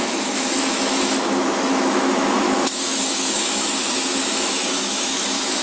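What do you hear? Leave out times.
Compressed-air hiss of a gravity-feed spray gun spraying paint, over a steady hum.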